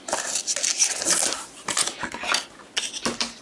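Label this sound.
card pack wrapper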